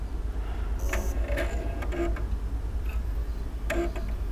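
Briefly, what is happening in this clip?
Scattered light clicks and taps, about eight of them at irregular intervals, over a steady low hum.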